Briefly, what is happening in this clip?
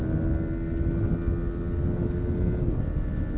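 Yamaha R15's 155 cc single-cylinder engine running hard at high revs during a full-throttle run.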